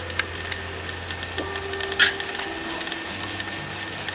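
Sliced onions with tomato and spice pastes sizzling steadily in hot oil in a pan, with one sharp click or crackle about two seconds in.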